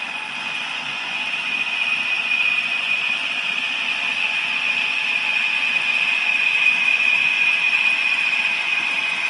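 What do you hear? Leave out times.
HO scale model diesel locomotives running along the track, a steady high motor-and-gear whine with wheel and rail noise that grows louder as the consist passes.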